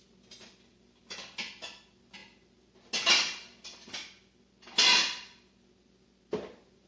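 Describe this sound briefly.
Kitchen chopper being handled.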